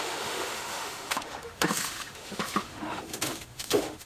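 Liquid poured from metal bowls into a large, steaming wok, splashing steadily. About two seconds in, this gives way to irregular sharp crackles and pops from a wood fire burning in a stove, with the loudest pop near the end.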